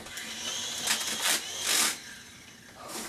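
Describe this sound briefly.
A string of irregular sharp clicks, knocks and rustling bumps, like a small plastic toy being handled and knocking about.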